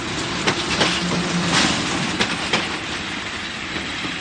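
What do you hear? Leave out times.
Electric train running along the track.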